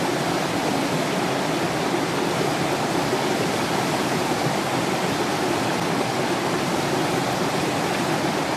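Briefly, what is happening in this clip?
Steady rushing outdoor noise with no distinct events.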